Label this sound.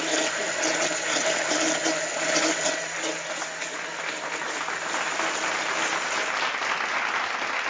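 blender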